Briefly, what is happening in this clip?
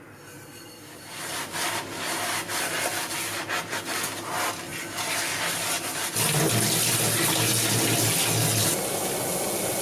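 A soapy sponge scrubbing a new cast-iron skillet in a stainless-steel sink, washing it before seasoning.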